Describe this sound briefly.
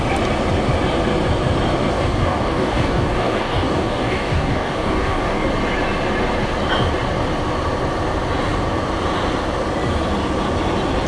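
Steady rumble of a vehicle's engine and road noise, heard from inside the vehicle as it moves slowly through traffic.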